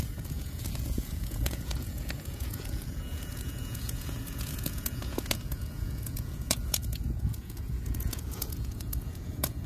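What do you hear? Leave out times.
Wood fire crackling.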